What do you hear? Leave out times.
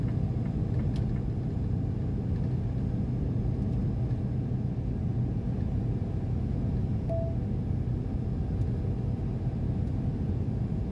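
Steady road and engine rumble of a car cruising on a highway, heard from inside the cabin.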